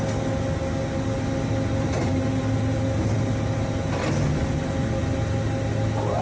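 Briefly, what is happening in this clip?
SNK RB-200F CNC gantry machining center running under power.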